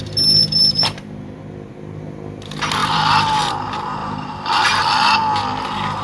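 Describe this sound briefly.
Small die-cast toy cars handled on plastic car-carrier trailers.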